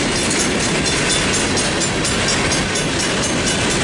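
A mixed freight train's cars rolling across the road crossing, a loud steady rumble of wheels on rail with a regular clickety-clack. The crossing's warning bells ring along with it.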